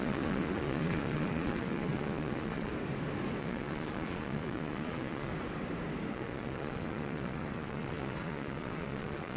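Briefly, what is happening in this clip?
A steady mix of road traffic noise and the drone of a formation of helicopters flying overhead.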